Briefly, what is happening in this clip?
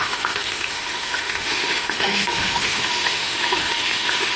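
Chunks of beef frying in oil and clarified butter (smen) in a stainless steel pot: a steady sizzle, with a wooden spoon knocking and scraping against the pot now and then as the meat is turned.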